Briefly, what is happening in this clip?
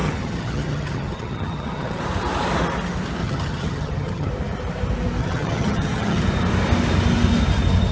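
Amtrak Pacific Surfliner passenger train rolling slowly past along a station platform as it pulls in: a steady rumble of the bilevel cars on the rails, with low hums from the equipment.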